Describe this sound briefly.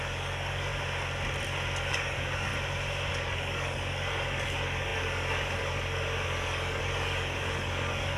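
Engine of a Sakpattana FourJet:S self-propelled crop sprayer running steadily as it drives across the field spraying, a constant low drone with an even hiss over it.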